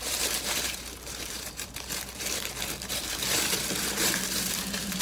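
Soft rustling and crinkling as game cards and their packaging are handled, with a sharper click near the end.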